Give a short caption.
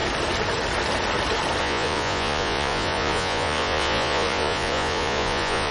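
Waterfall: water rushing steadily without a break.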